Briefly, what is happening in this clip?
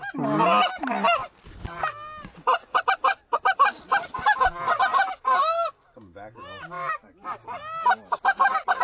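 Goose calls blown hard and fast, imitating Canada goose honks and clucks.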